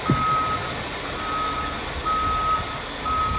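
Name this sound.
dump truck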